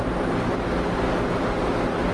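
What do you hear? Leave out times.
Aluminum stack melting furnace running: a steady, loud roar with a constant low hum beneath it.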